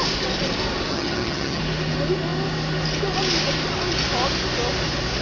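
Steady rushing noise of skis sliding over the artificial snow of an indoor slope, with air moving past the microphone as the skier goes downhill.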